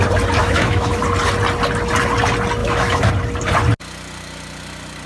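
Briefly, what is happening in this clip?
Water sloshing and splashing in a stock tank as a pump's suction hose and foot valve are thrust back and forth by hand to prime the pump.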